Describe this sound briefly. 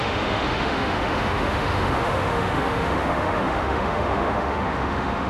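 Boeing 737-800's CFM56 turbofan engines running with a loud, steady roar and a few steady low tones.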